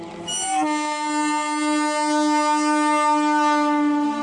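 Indian Railways EMU local train sounding its horn as it approaches. A brief higher note comes about half a second in, then one long steady blast of about four seconds, with a lower tone joining near the end.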